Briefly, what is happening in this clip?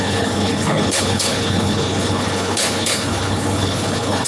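Irregular sharp taps and knocks as a new axle seal is worked into the transmission case, over a steady hum.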